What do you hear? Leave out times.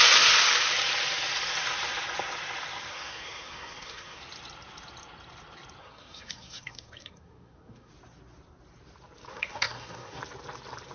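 Diced carrots and potatoes sautéing in oil in a pot, a steady sizzle with occasional knocks of a wooden spatula against the pot. The sizzle swells.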